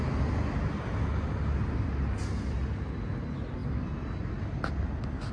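Street traffic: a steady rumble of passing vehicles, with a short hiss about two seconds in and a few sharp clicks near the end.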